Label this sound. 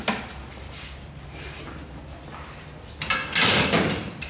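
locker door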